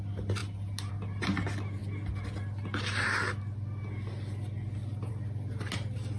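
Soft rustling and patting as floured pieces of sticky ciabatta dough are picked up and turned in flour on a wooden worktop, with a few light taps and one sharp click near the end. A steady low hum runs underneath.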